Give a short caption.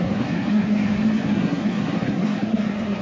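Freight train of tank wagons rolling past, a steady rumble of wheels on rail.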